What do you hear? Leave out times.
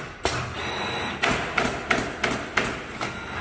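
Allio automatic canvas stretching and stapling machine running a cycle.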